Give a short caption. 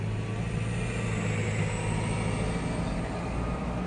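Coach bus diesel engine running at low speed as the bus turns close by, a steady low drone over general street traffic noise.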